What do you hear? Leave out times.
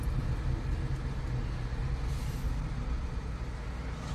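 Car driving.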